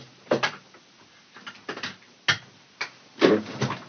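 A handful of separate short clicks and knocks, a few per second, from handling things at a workbench, with a slightly longer rustle near the end.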